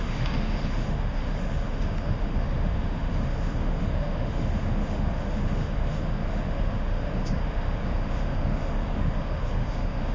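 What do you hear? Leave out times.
Steady low rumble of a large self-unloading Great Lakes freighter's engines as it passes, with a few faint clicks.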